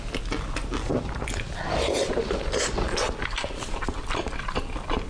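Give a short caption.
Close-miked eating: crisp crunching bites and chewing of breaded fried chicken, broken by about five loud slurps of noodles from a spicy broth.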